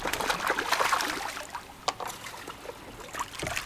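A hooked fish splashing and thrashing at the water's surface beside a kayak. The splashing is heaviest in the first two seconds, eases off, then picks up again near the end as the fish is scooped into a landing net.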